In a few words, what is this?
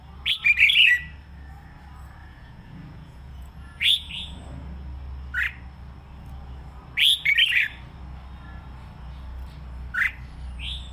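bulbul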